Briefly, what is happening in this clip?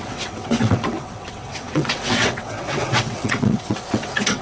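Scattered clicks, knocks and rubbing of metal tools on a wood lathe's chuck as it is tightened on a wooden cap blank with a chuck key.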